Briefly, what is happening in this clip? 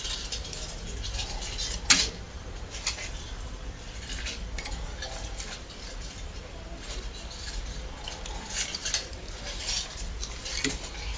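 Small clicks, taps and scrapes of plastic and metal parts as a Canon EOS 60D camera body is handled and taken apart by hand.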